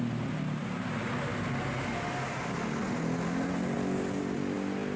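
An engine running steadily, its pitch slowly drifting up and down.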